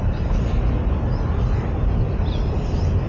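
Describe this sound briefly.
Outdoor park ambience: a steady low rumble.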